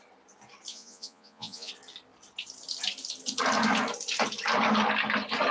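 Water running and splashing as a dirty part is washed, starting about two and a half seconds in after a few faint knocks.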